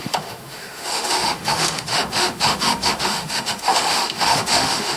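Quick back-and-forth scraping on the rusty steel of a car's fuel tank around its strap clamp, about four strokes a second, starting about a second in, as the rust is worked off to find the hole that is leaking petrol.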